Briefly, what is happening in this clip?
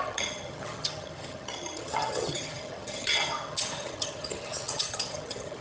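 Metal spoons and a fork clinking and scraping against ceramic plates and a glass bowl while two people eat: a string of scattered, irregular clinks.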